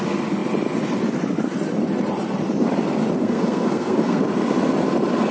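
Steady rush of wind on the microphone mixed with road and engine noise from a motorcycle being ridden.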